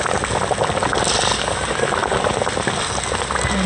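Thick eel gravy boiling in an aluminium pot, bubbling with many small scattered pops while a ladle stirs through it.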